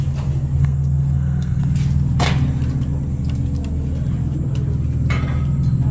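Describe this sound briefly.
A steady low droning rumble, engine-like, with a few sharp clicks over it.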